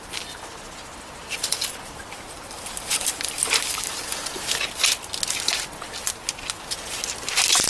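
Opossum scrabbling and stepping over loose gravel and stones: faint, scattered rustles and crunches. One sharper, louder knock about seven and a half seconds in.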